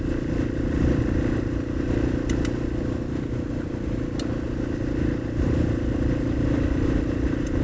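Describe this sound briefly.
Yamaha XT225's single-cylinder four-stroke engine running at a steady cruise on a gravel road, with clatter from the loose gravel under the tyres.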